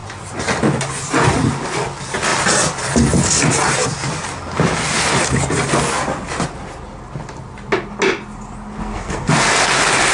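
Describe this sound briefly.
Plastic air-cushion packing rustling and crinkling as it is pulled out of a cardboard shipping carton, with cardboard scraping and knocks as a boxed CD player is lifted out.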